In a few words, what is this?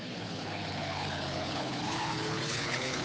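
quad bike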